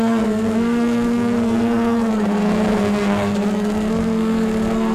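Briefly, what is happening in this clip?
A quadcopter's electric motors and propellers are heard loud from the onboard camera, their hum bending up and down with the throttle.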